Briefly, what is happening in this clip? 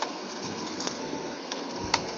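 Steady rain hissing against window glass, with frequent irregular ticks of individual drops striking the pane.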